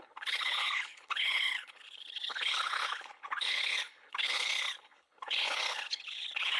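Raccoon chittering: a string of about eight short, raspy calls, each about half a second long.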